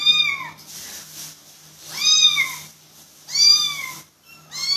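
Young kitten meowing four times while being held, each cry rising and then falling in pitch.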